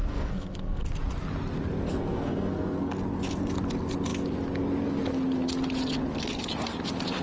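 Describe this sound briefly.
An engine runs steadily.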